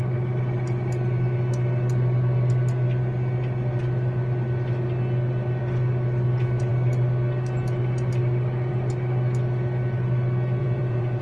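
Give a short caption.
Hagie STS12 self-propelled sprayer running steadily while spraying, heard from inside the cab: an even, low drone with steady higher tones over it, and faint light ticks now and then.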